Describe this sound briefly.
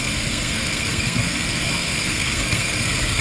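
1931 Indian 101 Scout's flathead V-twin engine running steadily under way on the road, heard from a camera mounted on the motorcycle.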